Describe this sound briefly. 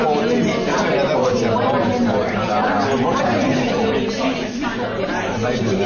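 Chatter of many people talking at once at tables around a large room, a steady hubbub of overlapping voices.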